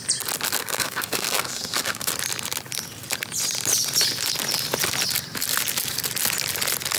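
Thin clear plastic packaging bag crinkling and rustling in the hands in irregular sharp crackles as a plastic toy motorbike is worked out of it.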